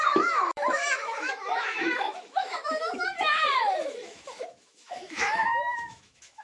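A group of children's high-pitched voices shouting and chattering over one another in excitement, the sound cutting out for an instant about half a second in.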